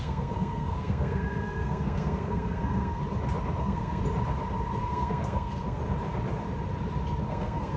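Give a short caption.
Kawasaki & Nippon Sharyo C751B electric train heard from inside the car while running.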